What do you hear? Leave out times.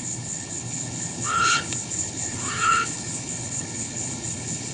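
Steady high-pitched chirring of insects.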